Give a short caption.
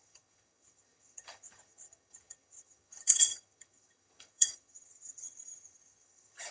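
Small metal clicks and clinks as the fan light switch is unscrewed from the fan's switch housing.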